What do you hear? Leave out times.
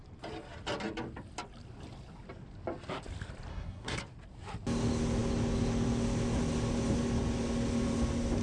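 Wind and water slap against a small aluminium boat's hull, with a few clicks.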